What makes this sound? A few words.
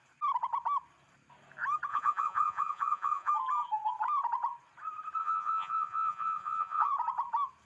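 zebra dove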